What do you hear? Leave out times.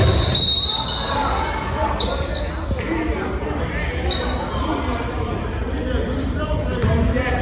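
Basketball game in a gymnasium: a ball bouncing on the hardwood court among the calls and chatter of players and spectators, echoing in the hall.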